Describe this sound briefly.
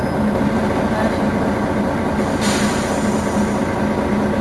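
Mercedes-Benz Citaro Facelift city bus engine idling steadily with a constant low hum while the bus stands at a stop.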